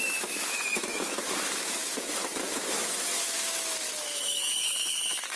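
Aerial fireworks display: dense crackling and popping of bursting shells and crackle stars, with a few whistling tones over it, one of them falling in pitch midway.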